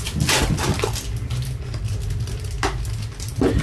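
Foil booster-pack wrappers crinkling as the packs are handled and shuffled, a few short rustles over a quiet room, the clearest about half a second in and again near the end.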